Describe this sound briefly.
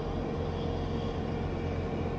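Kubota BX23S's three-cylinder diesel engine running steadily under load, driving its front-mounted snowblower as it throws snow, heard from inside the tractor's enclosed cab. A steady drone with a constant hum throughout.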